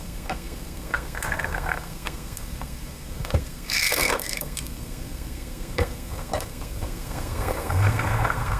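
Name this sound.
LEGO model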